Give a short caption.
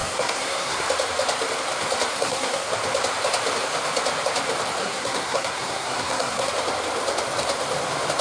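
Model train of a BR 218 locomotive and a long rake of coaches running along the layout's track: a steady rolling rattle with many rapid small clicks.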